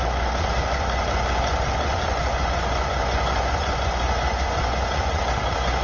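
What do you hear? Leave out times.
Caterpillar 3406 14.6-litre inline-six turbo diesel of a Ford LT9000 dump truck idling steadily.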